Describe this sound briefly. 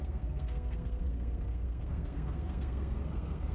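UTB 445 tractor's diesel engine running steadily, heard from inside the cab.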